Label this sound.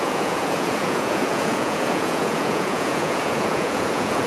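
river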